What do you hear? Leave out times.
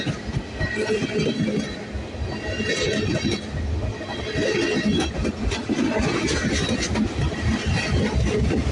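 Freight cars of a mixed train rolling past at close range: covered hoppers, tank cars and autoracks.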